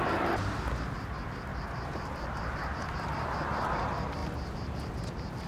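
Roadside ambience: the noise of passing traffic cuts off abruptly about half a second in. A low steady rumble of traffic remains, with insects chirping evenly and rapidly at about five chirps a second.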